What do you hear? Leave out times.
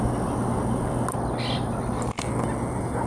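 Egret colony calling from the trees: harsh croaking bird calls over a steady rushing background, with a couple of short sharp clicks.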